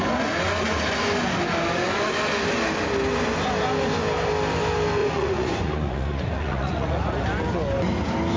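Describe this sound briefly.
Two Chevrolet Corvette V8s revving at a drag-strip start line.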